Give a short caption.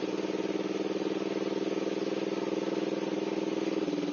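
Engine-driven circular saw on a homemade sawmill table running while an old mahogany beam is fed through the blade.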